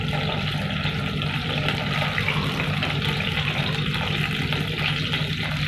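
Freshly added sliced onions sizzling in hot mustard oil in a kadai, a steady frying hiss.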